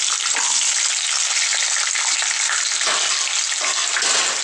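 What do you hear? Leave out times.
Cashew nuts frying in ghee in a nonstick pan, a steady sizzle with the scrape and knock of a spatula stirring them now and then.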